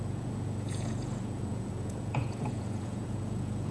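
A faint slurp as wine is sipped from a glass about a second in, then a single sharp knock a little past two seconds in as the wine glass is set down on the table, over a steady low hum.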